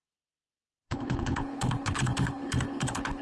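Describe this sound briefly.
Typing on a computer keyboard.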